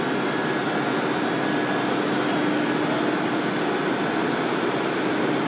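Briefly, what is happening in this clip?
GUIX-745 Banbury internal rubber mixer running: a loud, steady mechanical drone with a constant hum through it.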